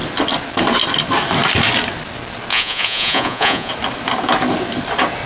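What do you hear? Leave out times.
Irregular clicks and taps of small plastic washing-machine agitator dogs being handled and set down on a dryer's enamelled metal top, with plastic bag crinkling.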